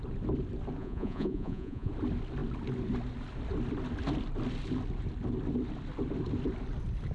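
Wind buffeting the microphone of a camera on an outrigger canoe under way, a heavy steady rumble. Water rushes along the hull and float, with the light splashes of paddle strokes on top.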